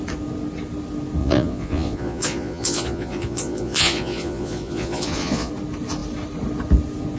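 Hands handling an iPad Air's cardboard retail box and the Apple Pencil box on a wooden table: a scattering of light taps, clicks and rubs, the loudest about three and a half seconds in, over a faint steady hum.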